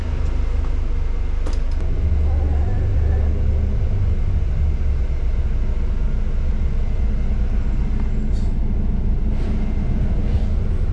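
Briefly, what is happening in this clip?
Double-decker bus driving, heard from inside on the upper deck: a steady low engine and road rumble with cabin noise, and a few faint clicks.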